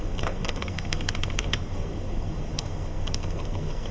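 Keys being pressed on a TI-89 Titanium graphing calculator: a quick run of about a dozen clicking keypresses in the first two seconds, then a few single presses.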